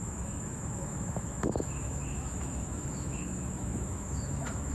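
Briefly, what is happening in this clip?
Evening insect chorus: crickets making a steady high drone.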